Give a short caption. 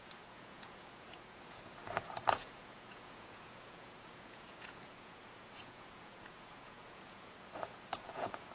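Small plastic toy pieces being handled and snapped together.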